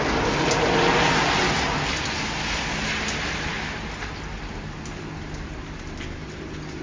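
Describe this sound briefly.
Steady rain falling on a wet street and garden, an even hiss with a few sharp drips.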